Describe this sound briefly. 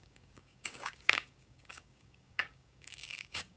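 Glossy slime being handled: wet, sticky clicks and pops as it is pressed and stretched by hand.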